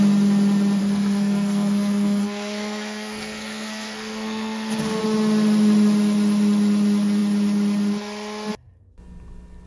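Random orbital sander fitted with a mesh sanding disc, running with a steady hum against the cut end of a hardwood table leg. It eases off a little in the middle and stops abruptly near the end. The sander is being pressed hard enough that the mesh disc is being worn through.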